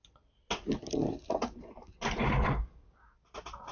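Loud rustling and knocking as cables are handled and plugged into the opened Sony CDP-CX355 CD changer. Near the end come a few clicks, then a steady whine as the changer's motor-driven mechanism starts moving on first power-up after its belt replacement.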